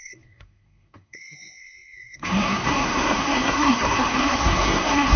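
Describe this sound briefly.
Two dashboard warning beeps.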